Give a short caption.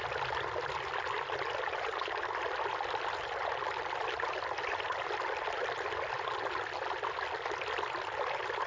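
Flowing river water: a steady, unbroken rush and babble with little low rumble.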